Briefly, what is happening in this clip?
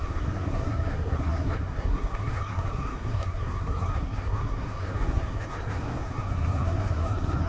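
Royal Enfield Interceptor 650's parallel-twin engine pulling the bike along a rough dirt track, its low-down torque carrying it through. A steady whine sits over a deep rumble.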